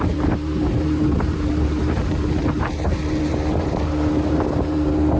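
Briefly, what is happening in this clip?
Outboard motor of a small open boat running steadily at cruising speed, a constant hum. Wind buffets the microphone in gusts.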